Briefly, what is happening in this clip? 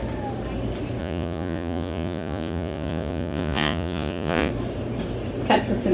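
Scattered knocks and clinks of tools and objects handled on a worktable, in three short clusters over a low room hum.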